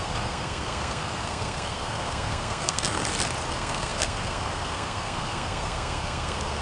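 Dry leaf litter crackling briefly as a hand reaches in and grasps a porcini mushroom, followed about a second later by one sharp click, over a steady hiss of forest ambience.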